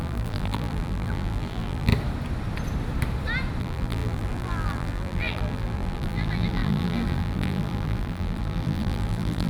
In the Plaza, Children were playing ball, Traffic Sound
Banqiao District, New Taipei City, Taiwan, July 2015